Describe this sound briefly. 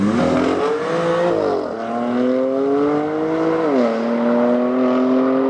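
Lamborghini Huracan Performante Spyder's V10 engine accelerating hard, again and again. The pitch climbs through each gear and drops sharply at every upshift.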